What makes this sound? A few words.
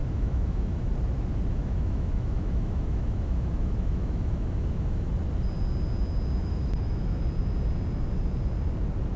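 background noise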